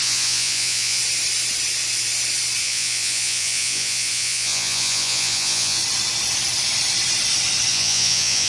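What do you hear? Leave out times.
Steady hiss of escaping steam from a live-steam model locomotive being readied.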